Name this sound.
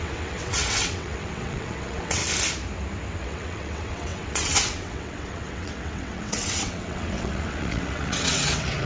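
arc welder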